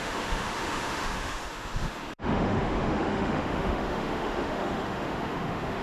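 Ocean surf washing onto the beach, a steady rush of noise; the sound drops out for an instant about two and a half seconds in.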